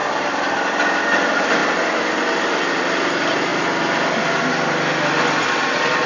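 A small engine running steadily, a continuous mechanical drone.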